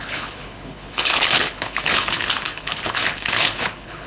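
Plastic wrapping of a packaged whole duck crinkling in irregular bursts as it is handled. The crinkling starts about a second in and is loudest soon after and again near the end.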